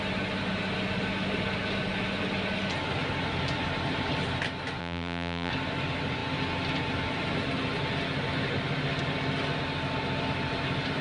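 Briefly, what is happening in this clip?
Tata bus diesel engine running at cruising speed, heard from inside the driver's cab: a steady drone over road noise.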